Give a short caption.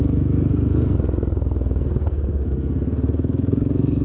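ATV engine running at a steady pitch while being ridden.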